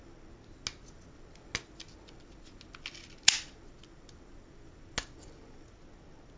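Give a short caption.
Sharp, irregular clicks and taps from a Smith & Wesson M&P15-22 magazine being handled as a .22 rimfire round is worked out of it, about a dozen in all.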